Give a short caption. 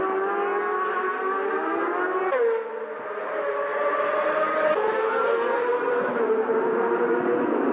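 Several supersport racing motorcycles at high revs, engine notes climbing with the throttle and dropping through gear changes.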